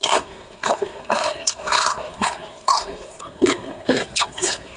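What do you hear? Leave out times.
A person chewing a mouthful of food close to the microphone.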